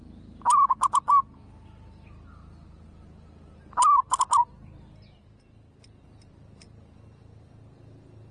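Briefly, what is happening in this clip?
Zebra dove (merbuk) cooing: a few short groups of rapid staccato notes.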